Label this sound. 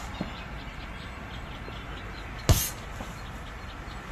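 kick pad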